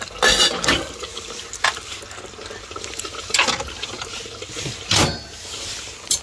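Kitchen handling sounds: a few separate clicks and knocks, the loudest about five seconds in, as a steel pot lid is lifted and a mechanical microwave's timer dial is worked.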